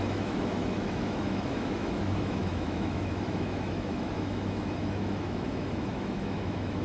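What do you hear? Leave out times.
Light-rail tram at an underground station platform: a steady hum of its motors and running gear with a constant low drone.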